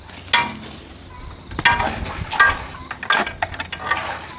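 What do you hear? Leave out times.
A butcher's knife being honed on a steel: about five quick metallic scraping strokes, each with a short ring.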